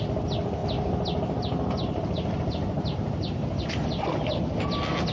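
A bird calling a fast, regular series of short, high chirps, each falling in pitch, about three a second; the calls stop about two-thirds of the way through, and a few faint clicks follow near the end.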